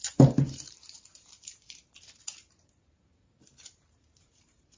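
Dry, papery shallot skin crackling and tearing as it is peeled off by hand, in a quick run of short crackles over the first couple of seconds and one more later. A dull knock about half a second in is the loudest sound.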